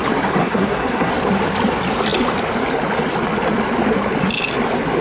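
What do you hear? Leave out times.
Shallow rocky stream running steadily, water trickling over stones.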